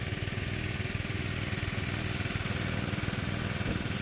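Small engine driving a water pump, running steadily at a constant speed.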